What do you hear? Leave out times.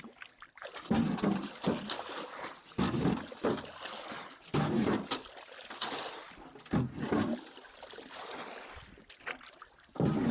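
Bailing water out of a flooded canoe with a bucket.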